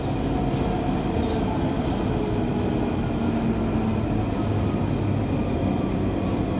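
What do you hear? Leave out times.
A London Underground 1992 Stock train braking into a station, heard from inside the carriage: a steady rumble of wheels on the track, with a motor whine that falls slowly in pitch as the train slows.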